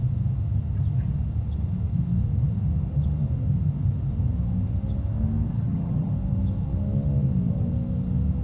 Wlodzimierz Puchalski was a polish pioneer of nature photography and popular science and nature films. Recording was made in front of his summer house in the village Morusy (Northeastern Poland) where he made several films about the animals of Narew and Biebrza rivers.
15 July 2017, 13:05